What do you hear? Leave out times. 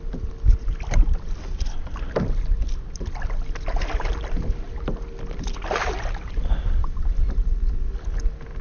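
Wind buffeting the microphone with water splashing and knocks of rod and gear handling as a hooked fish is fought up to the kayak.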